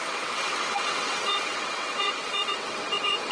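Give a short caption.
Garrett AT Pro metal detector beeping as the coil sweeps over a buried target.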